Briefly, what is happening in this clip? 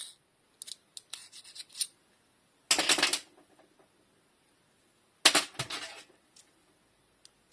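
Small metal RockShox Judy fork parts and hand tools being handled: scattered light clicks and taps.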